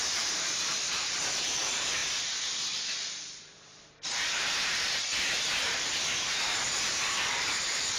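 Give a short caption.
Diesel steam cleaner's nozzle spraying a loud, steady hissing jet of steam.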